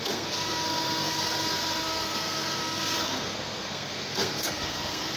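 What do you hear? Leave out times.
Horizontal machining centre running, a steady mechanical whine with several steady tones, while its table turns the hydraulic fixture.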